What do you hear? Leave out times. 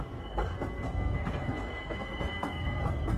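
Narrow-gauge steam train running along its track, heard from an open carriage: a steady low rumble with a run of rail clicks.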